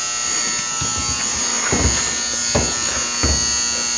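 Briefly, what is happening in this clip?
A steady electrical buzz of many even tones.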